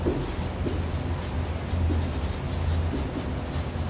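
Dry-erase marker writing on a whiteboard: a quick run of short scratchy strokes as a curly brace and then letters are drawn. A steady low hum sits underneath.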